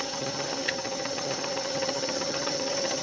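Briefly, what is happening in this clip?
Singer Model 457 Stylist sewing machine motor running at a moderate, even speed to wind a bobbin, the bobbin winder tire driven off the hand wheel.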